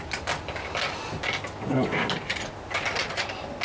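Small LEGO plastic pieces clicking and clattering as a droid's parts and little barrel containers are handled and pressed into slots: a string of light, irregular clicks, with a sharper click just before the end.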